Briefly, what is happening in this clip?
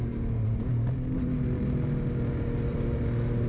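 Yamaha MT-09 three-cylinder engine through a Scorpion full-system exhaust, riding at steady revs. Its note steps up and down a few times with throttle and gear changes.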